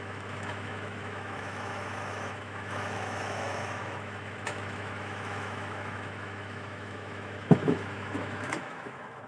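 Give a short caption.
Small electric wood lathe running with a steady hum while a chisel cuts a turning teak chess piece.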